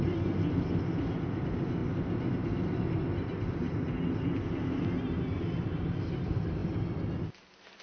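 Steady road and engine noise heard from inside a moving car, heaviest in the low rumble, cutting off suddenly near the end.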